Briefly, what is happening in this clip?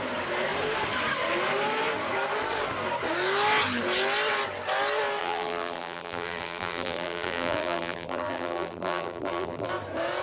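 Cars doing donuts: engines revving up and down over and over in quick rising and falling swells, with tires screeching and skidding on the pavement.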